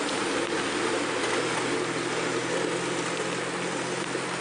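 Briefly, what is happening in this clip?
Steady engine hum of a vehicle on the move, with road and wind noise and a few faint ticks.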